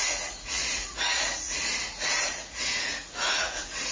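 A woman breathing hard and quickly, a short sharp breath about twice a second, in time with repeated dumbbell punches during a high-intensity interval.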